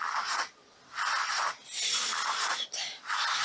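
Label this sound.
breathing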